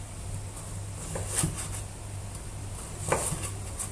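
Chef's knife slicing galangal root into thin rounds on a bamboo cutting board: a few faint, irregularly spaced taps of the blade on the board, over a steady low hum.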